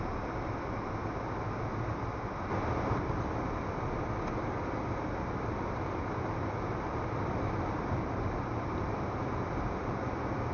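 Steady road and engine noise inside a moving car's cabin, as picked up by a dashcam microphone: an even rumble of tyres on asphalt with the engine underneath, briefly a little louder about two and a half seconds in.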